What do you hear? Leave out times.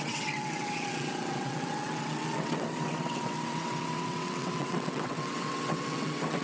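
Go-kart engine running hard while lapping a track, its pitch rising and falling with speed through the corners, over a steady rush of noise.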